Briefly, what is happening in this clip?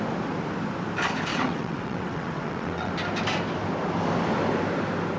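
Heavy truck's diesel engine running steadily.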